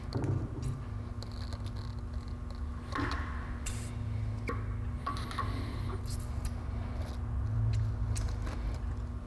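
Scattered small metallic clicks and taps from a brake master cylinder clamped in a vise as it is bench bled, its piston pushed in by hand; the sharpest click comes about three and a half seconds in. A faint steady hum lies under it.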